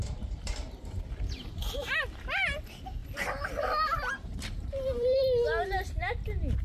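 Children's voices: a series of short, high-pitched calls and shouts, the loudest about one and a half and two and a half seconds in, and a longer falling call around the middle.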